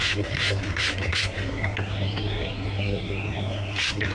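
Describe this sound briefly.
Hand trigger spray bottle squirting a soapy water, vinegar and dish-soap solution onto potted plants' leaves against aphids.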